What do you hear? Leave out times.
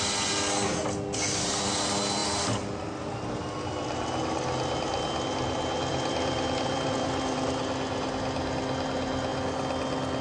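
Automated baking machine running: a steady mechanical hum with a few sharp clicks.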